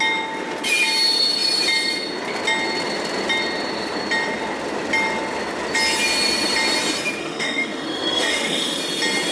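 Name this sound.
train wheels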